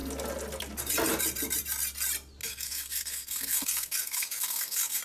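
Fast, rhythmic scraping and rubbing of a kitchen utensil, many strokes a second. A steady low hum underneath stops about four seconds in.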